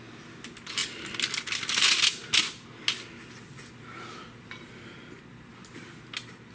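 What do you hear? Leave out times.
Aluminium foil on a baking sheet crinkling, with light clicks and scrapes, as melted butter is brushed onto empanadas with a silicone pastry brush.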